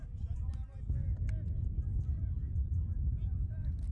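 Background voices of coaches and children talking and calling out, over a heavy, steady low rumble.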